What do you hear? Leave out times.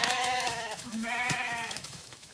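Sheep in a flock bleating over and over: about a dozen wavering bleats of differing pitch from several animals, some close together.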